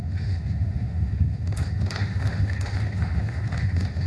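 Steady low rumble of outdoor background noise, with faint scattered ticks above it.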